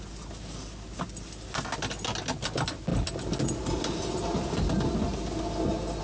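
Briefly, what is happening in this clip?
A car's steady low rumble.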